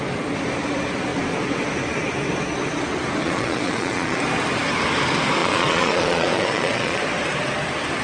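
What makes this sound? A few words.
model train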